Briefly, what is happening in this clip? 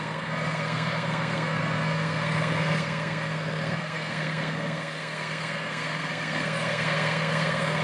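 A tractor's diesel engine working a disc harrow.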